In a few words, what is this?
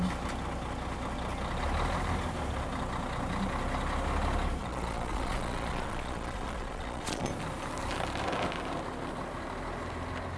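truck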